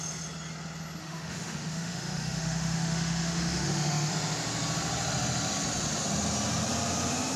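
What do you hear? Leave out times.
Blue Bird Vision school bus engine running at the kerb.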